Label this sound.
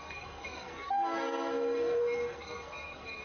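train horn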